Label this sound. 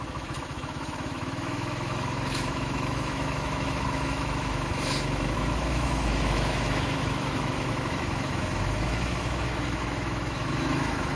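car engine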